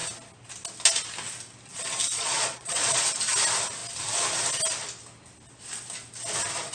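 Rustling and scraping of a plastic zip bag, aluminium foil and dry roasted sunflower seeds as gloved hands gather the seeds off a foil-lined baking pan into the bag, in several uneven stretches with a sharp click about a second in.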